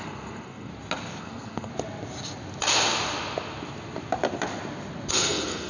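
Handling noise from a plastic power bank case being picked up, turned over and set down on a wooden table: a handful of sharp taps and knocks, the loudest a little over four and a half seconds in, two of them trailing into a brief scraping hiss.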